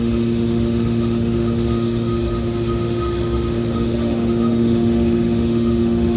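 Steady hum of a scrap metal baler's hydraulic power unit running, its electric motor and pump giving a few constant tones, with no pressing stroke or impacts.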